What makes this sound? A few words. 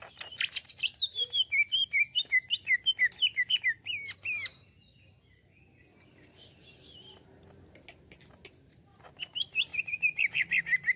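leafbird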